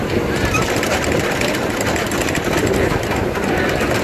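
Water rushing and splashing along a sailboat's hull, with wind buffeting the microphone, as a steady noisy hiss with rapid flutter.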